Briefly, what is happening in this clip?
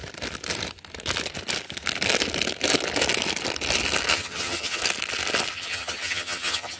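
Plastic packets of dry fishing groundbait crinkling and rustling as they are handled, torn open and poured into a metal bowl.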